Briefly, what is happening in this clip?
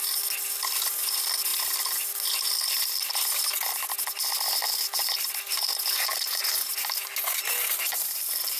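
A cloth rubbing finishing oil into an end-grain wooden cutting board, a continuous swishing with many small clicks as it is wiped back and forth. A faint steady hum runs underneath.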